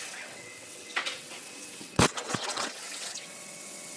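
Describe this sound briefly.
CNC plasma cutter on a water table cutting 1.2 mm sheet steel.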